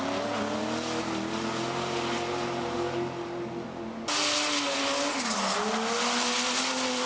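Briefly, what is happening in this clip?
The Mercedes W123's 3.0-litre OM606 straight-six turbodiesel is driven hard while drifting, its revs dropping and climbing again and again, with tyre squeal. The sound changes abruptly several times.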